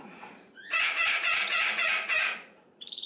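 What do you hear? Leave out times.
African grey parrot calling.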